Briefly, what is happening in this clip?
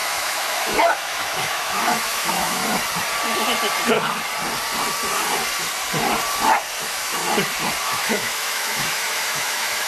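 Handheld hair dryer blowing steadily, with a faint steady tone in its noise. Over it, a schnoodle puppy lets out short barks: a few scattered.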